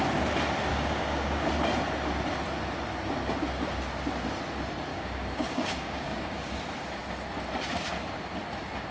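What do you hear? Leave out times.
An eight-car JR Shikoku 2000 series diesel multiple unit pulling out past the platform.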